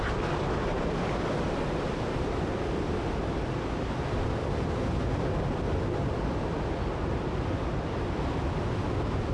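Waves breaking on a beach: a steady rush of surf, with wind rumbling on the microphone.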